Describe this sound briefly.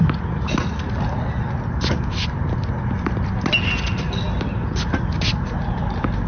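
Tennis practice against a ball machine.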